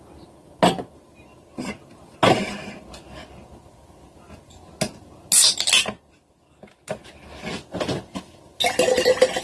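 Knocks of a glass bottle being set down on a table, then an aluminium soda can pulled open about halfway through with a sharp hiss in two quick bursts, followed by light clinks and handling.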